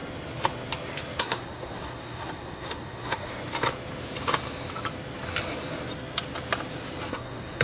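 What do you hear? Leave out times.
Small screwdriver working the screws out of a circuit board in a metal avionics case: scattered light metallic clicks and ticks.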